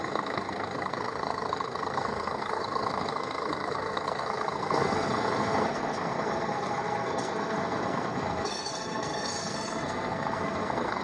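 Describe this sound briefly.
Siemens Combino articulated electric tram running slowly past a historic Lisbon tram, a steady mechanical and electrical hum mixed with street traffic noise.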